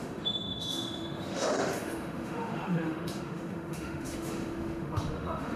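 Pitch-side sound of a football match: players shouting to one another, a short high referee's whistle blast about half a second in, and the thud of the ball being kicked near the end.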